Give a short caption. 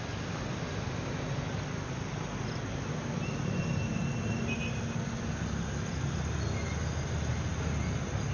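Wind buffeting the microphone as a steady low rumble, with the electric motor and propeller of a foam RC plane whining faintly and briefly a couple of times in the distance.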